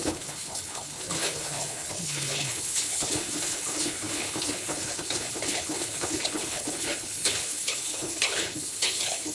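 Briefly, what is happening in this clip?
Fried rice sizzling in a steel wok while a spatula stirs and tosses it, with frequent scrapes and clinks of the spatula against the wok over the steady frying hiss.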